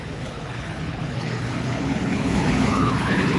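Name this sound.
roller coaster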